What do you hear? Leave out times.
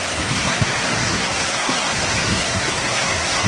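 Small waterfall pouring into a rock pool: a steady rush of falling water, with an uneven low rumble beneath it.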